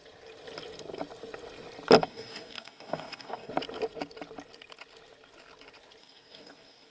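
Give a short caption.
Underwater sound in shallow sea water.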